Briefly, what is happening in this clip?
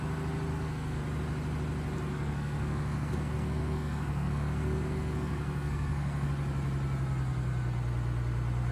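Heavy diesel engine of earthmoving machinery running steadily.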